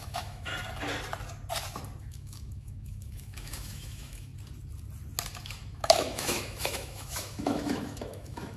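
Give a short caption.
Small tabletop handling sounds: a spoon clicking and scraping in a small plastic jar of seasoning and tapping onto a plastic plate, as scattered short clicks over a low steady hum.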